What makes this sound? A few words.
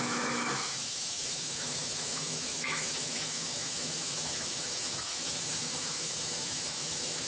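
water tap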